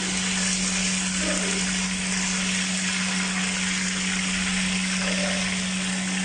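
Fish frying in hot oil in a pan, a steady sizzle, with a steady low hum underneath.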